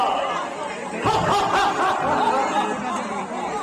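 Several voices talking over one another, with no single clear speaker.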